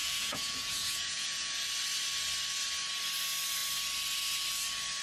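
Small gas blowtorch hissing steadily as its flame heats a copper pipe joint for tin soldering, with a thin constant tone under the hiss and one short click just under half a second in.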